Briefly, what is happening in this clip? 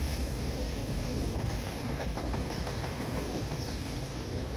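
Freight train cars, mostly autoracks, rolling past at close range: a steady rumble and hiss of steel wheels on rail with a few sharp clicks.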